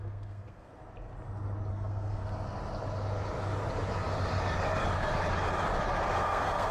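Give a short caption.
Container freight train passing alongside on the rail line.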